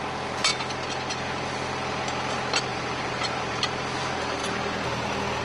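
Kubota compact tractor's diesel engine running steadily, driving the hydraulic log winch as a log is pulled in. Its note shifts slightly about two-thirds of the way through, and a few sharp clicks sound over it.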